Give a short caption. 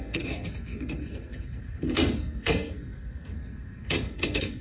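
Scattered metal clicks and taps of pliers against a rear drum brake's bottom return spring and shoe as they try to grip and unhook the spring.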